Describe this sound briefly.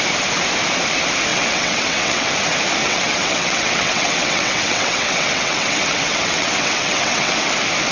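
Fast mountain stream rushing over a rocky bed in white-water rapids, a steady full sound of running water.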